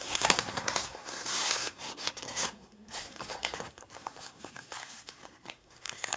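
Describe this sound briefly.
Tape-wrapped paper squishy crinkling and crackling as fingers squeeze and crumple it, in irregular runs of crackles.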